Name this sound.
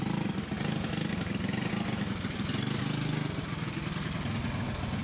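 kart engine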